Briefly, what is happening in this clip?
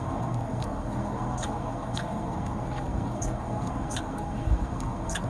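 Red squirrel chewing food held in its paws, heard close up as faint, irregular sharp clicks over a low steady hum.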